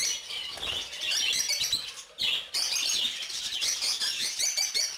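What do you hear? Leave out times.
Dense chorus of many caged small pet birds (lovebirds, budgerigars, cockatiels and finches) chirping and chattering at once, high-pitched and unbroken except for two brief dropouts.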